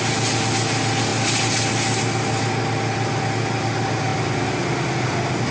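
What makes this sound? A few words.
engine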